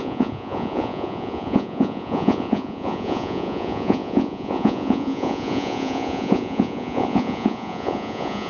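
Seibu 30000 series electric train rolling slowly past. Its wheels make irregular clicks and knocks on the track, several a second, over a steady rumble.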